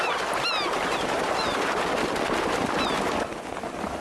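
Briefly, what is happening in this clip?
A flock of eider ducks splashing and beating across the water as they take off, with bouts of their calls between two stretches of splashing.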